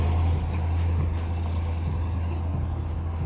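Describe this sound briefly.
A large motor vehicle's engine running close by: a deep steady rumble with road noise.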